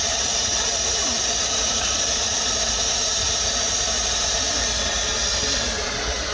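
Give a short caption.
Gas burner on top of a small LPG cylinder hissing steadily as it burns under a cooking pot.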